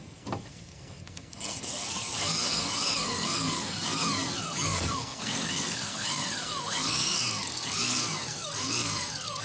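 Corded electric hand drill boring through a metal latch plate on a truck box door to make a fastener hole. From about a second in, its pitch swells up and falls back over and over, about three times every two seconds.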